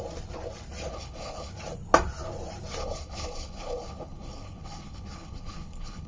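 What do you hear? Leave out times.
A spoon stirring a thick milk-and-ghee mixture in a stainless steel pan, with irregular scrapes and knocks of the spoon against the metal over a low rumble.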